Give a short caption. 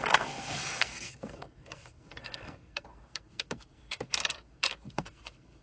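Hard plastic console trim and cup holder parts clicking, tapping and rattling as they are handled and worked loose, with many short irregular clicks over a steady low hum.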